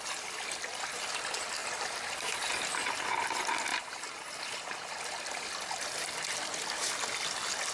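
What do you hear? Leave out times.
A steady trickle of running water.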